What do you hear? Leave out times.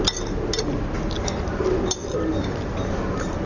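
Metal spoon and fork clinking and scraping against a ceramic plate of food, with about five sharp clinks spread through.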